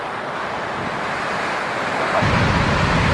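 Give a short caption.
Ocean surf washing steadily.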